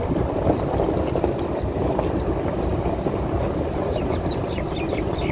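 Steady wind noise rushing on the microphone. A few short, high, falling chirps, like small birds calling, come near the start and again near the end.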